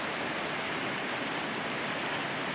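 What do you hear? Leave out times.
Steady rushing of a river running unusually high, swollen with water.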